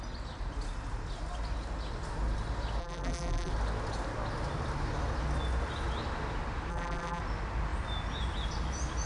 all the mornings of the ... - may 8 2013 wed